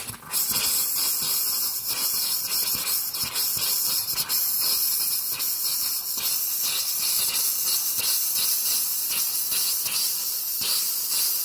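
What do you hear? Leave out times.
Water running hard from a bathroom sink tap and splashing into the basin as a loud, steady hiss.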